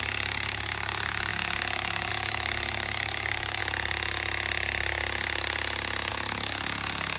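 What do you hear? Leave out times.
Cordless power driver screwing a 46-inch hex-head Penetrator ground anchor down into the ground.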